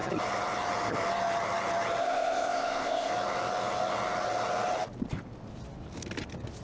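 Handheld hair dryer running with a steady rush of air and a thin whine, switched off suddenly about five seconds in. A few light knocks follow.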